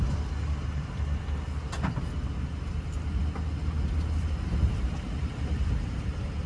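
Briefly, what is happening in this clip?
Inside the cab of a 4x4 pickup crawling over a rough, rocky dirt track: a steady low rumble from the engine and the tyres on gravel and stones, broken by a few sharp knocks as the truck jolts over rocks.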